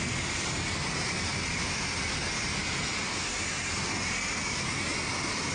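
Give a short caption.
Touchless car wash spraying the car with high-pressure water jets: a steady hiss with a low hum underneath.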